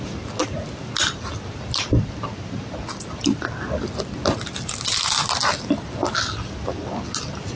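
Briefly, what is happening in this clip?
A person biting and chewing a crusty chicken-and-lettuce baguette close to the microphone: scattered crunches and sharp mouth clicks.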